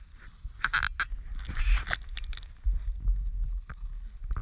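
Skis scraping and skidding over packed snow, with wind rumbling on the action camera's microphone. The loudest stretch of edge hiss comes about one and a half seconds in, with a few sharp knocks around it.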